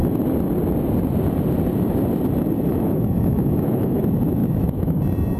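Wind rushing over the camera's microphone in paragliding flight: a loud, steady, rumbling noise that eases a little near the end.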